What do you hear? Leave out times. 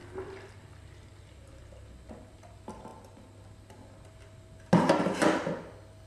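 Froothie Optimum 600 slow masticating juicer running as it squeezes produce and pushes out pulp, a steady grinding noise with a thin whine.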